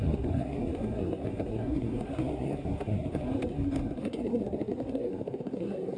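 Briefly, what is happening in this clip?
Dirt bike engine heard from on the bike, revving up and down over and over as the rider opens and closes the throttle and shifts through the gears around the track.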